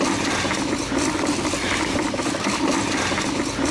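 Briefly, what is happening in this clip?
Push-along broadcast fertilizer spreader rolling over grass, its wheel-driven gears and spinning plate making a steady whirring rattle while it flings out fertilizer granules.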